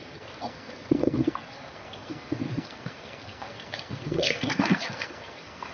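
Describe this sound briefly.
Muddy, flood-swollen shallow stream running steadily.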